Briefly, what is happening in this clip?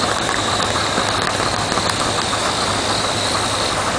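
Crickets singing at night, a steady run of high, pulsing trills, over a faint low hum.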